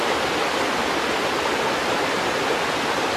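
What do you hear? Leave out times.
Mountain stream cascading down a small rocky waterfall: a steady rush of water with no change in level.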